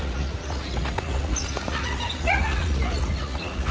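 A dog barks once, a short call about halfway through, over a steady low rumble and a few scattered clicks.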